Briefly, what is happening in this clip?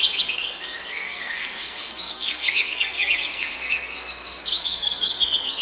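Small birds singing and chirping continuously in rapid high trills and repeated notes.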